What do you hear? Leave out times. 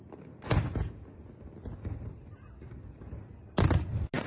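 Aerial fireworks shells bursting.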